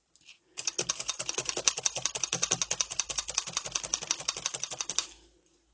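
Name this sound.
felting needle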